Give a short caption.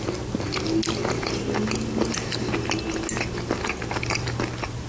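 Close-miked chewing of a forkful of baked champignon mushrooms, with wet mouth clicks and smacks scattered throughout and an occasional sharper tick from the fork against the glass baking dish.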